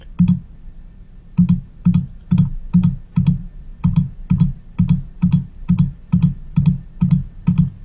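Computer mouse button clicked over and over, about two to three short clicks a second with a brief pause about half a second in, stepping back through a string of undos.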